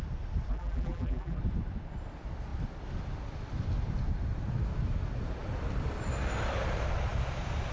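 Wind buffeting the microphone of an action camera riding a bicycle through city traffic: a steady low rumble, with traffic noise under it. A hiss swells briefly about six and a half seconds in.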